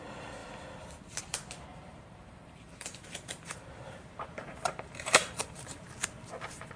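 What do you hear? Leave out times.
Blue masking tape being pulled off the roll, torn and pressed down by hand.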